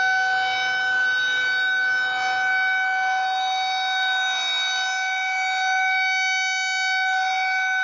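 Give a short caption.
Federal Signal 2001-SRNB rotating outdoor warning siren sounding a steady, unwavering alert tone at full speed during its monthly test. Its loudness swells and dips slightly as the horn turns toward and away from the listener.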